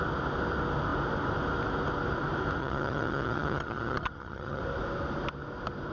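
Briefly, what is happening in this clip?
Steady diesel train engine noise, a low hum under an even hiss, with the Class 43 HST power car approaching.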